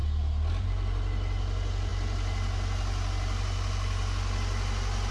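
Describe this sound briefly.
A machine's engine idling steadily on a test run, its deep hum stepping up and down a few times.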